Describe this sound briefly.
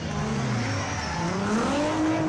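Race car engines revving up and down, with a high tyre squeal over them.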